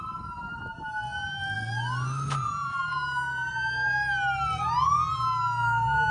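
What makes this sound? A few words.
police siren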